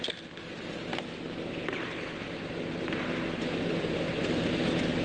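A few sharp, irregularly spaced knocks of a tennis ball bouncing on an indoor hard court, over the steady hum of the hall.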